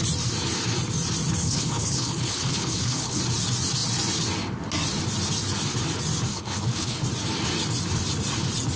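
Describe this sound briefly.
Carbon-steel nakiri blade (Tojiro Shirogami) being stroked back and forth on a wet King 6000 grit waterstone, a steady run of rubbing, scraping strokes. It is the fine polishing stage of the sharpening, cleaning up the bevel.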